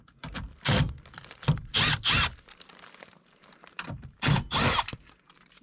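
A few short scrapes and thunks of hands working at the sheet-metal cabinet of an air handler, in a small enclosed space.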